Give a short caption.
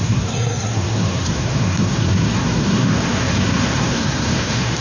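Pork grilling over charcoal, with a faint hiss and a few sharp isolated crackles over a steady low rumble.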